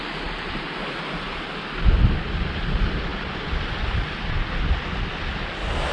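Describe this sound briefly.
Wind buffeting the microphone in uneven gusts.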